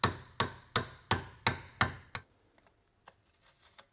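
Hammer tapping a brass drift punch to drive a spring pin out of a gear pump's rear cover: eight sharp metallic strikes, evenly spaced about three a second, stopping about two seconds in.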